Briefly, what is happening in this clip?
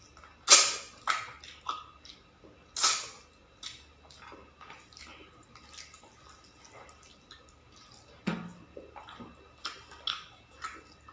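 Close-up wet eating sounds of a person eating rice and chicken curry by hand: irregular chewing clicks and lip smacks.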